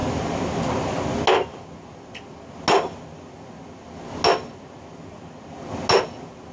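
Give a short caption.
Sledgehammer striking a steel splitting wedge driven into an oak log.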